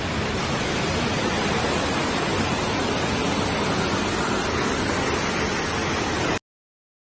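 HYAERO vacuum can rinser running, its centrifugal blower making a steady, loud rush of air. The sound begins and ends abruptly.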